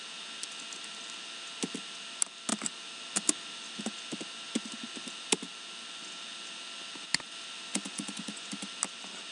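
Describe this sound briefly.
Computer keyboard typing: irregular clusters of sharp key clicks over a steady hiss with a faint hum.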